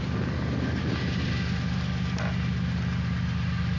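BNSF diesel locomotive running as it leads a coal train toward the listener: a steady low engine drone.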